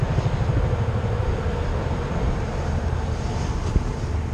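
Wind buffeting the camera's microphone, a steady low rumble, with a faint engine hum behind it and one short click about three and a half seconds in.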